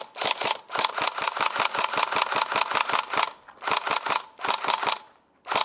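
Tokyo Marui Next Gen SCAR-L airsoft electric gun firing on full auto, its gearbox and recoil-shock mechanism clattering in rapid clicks. It fires in several bursts with brief pauses, one about two-thirds of the way in and another near the end.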